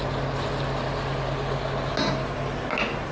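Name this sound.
wok cooking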